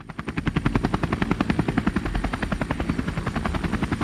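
Helicopter rotor sound, a steady fast chopping at about eight beats a second with a faint high whine above it, accompanying the toy emergency helicopter.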